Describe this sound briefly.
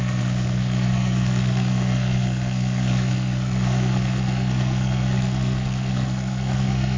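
Bell 47 helicopter's piston engine and main rotor running on the ground with a steady low hum.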